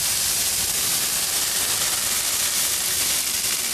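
Corn kernels and Brussels sprouts sizzling steadily in oil on a hot flat-top griddle, an even hiss.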